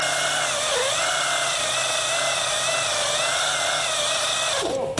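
Handheld power tool with a blue abrasive hub-cleaning disc grinding rust off a wheel hub's face so that a new brake disc will sit flat: a loud, high whine that wavers and sags under load about a second in, stops briefly near the end and starts again.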